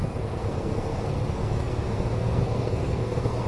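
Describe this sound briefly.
Slow-moving city traffic in a flooded street: car and motorcycle engines running steadily as vehicles push through the water.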